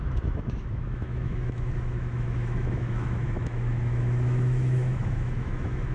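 Stage 2-tuned 2013 VW Golf R's turbocharged four-cylinder engine and tyre noise heard from inside the cabin while cruising, a steady low drone. The car is still on its stock diverter valve.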